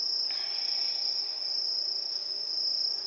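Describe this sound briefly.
Insects trilling: a steady, unbroken high-pitched chirring.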